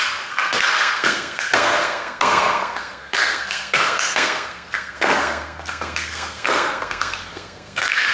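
A high-heeled pump pressing down on and rolling a plastic toy car over a gritty, sand-strewn floor: a string of sharp taps and crackles, roughly one a second, each fading away after it.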